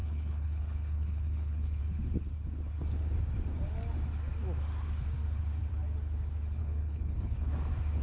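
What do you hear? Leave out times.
Wind buffeting the microphone in a steady low rumble.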